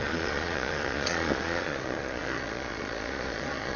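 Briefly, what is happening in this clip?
Hero Xpulse 200 4V's single-cylinder engine running at low speed on a rough dirt track, under a steady rush of wind and road noise.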